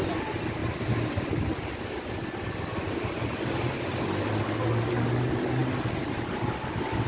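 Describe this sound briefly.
Street ambience.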